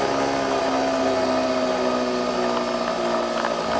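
Nespresso Vertuo capsule coffee machine brewing, with a steady, even mechanical hum from its spinning capsule and pump while coffee pours into the glass.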